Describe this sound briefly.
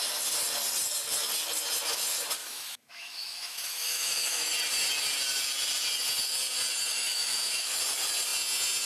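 Angle grinder cutting into the rusted steel of a riding-mower deck, throwing sparks; the motor's whine wavers in pitch as the wheel bites and eases.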